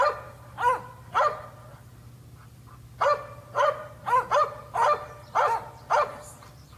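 A dog barking: three sharp barks, a pause of about two seconds, then six more in quick succession. A steady low hum runs underneath.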